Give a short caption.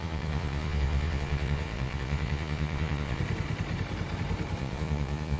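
Kawasaki Z650's parallel-twin engine idling steadily.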